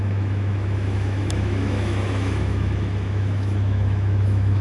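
Steady low hum under a faint background hiss, with one brief click about one and a half seconds in.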